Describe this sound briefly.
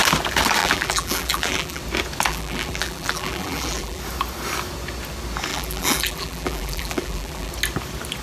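A person biting and chewing ridged Ruffles Double Crunch Hot Wings potato chips.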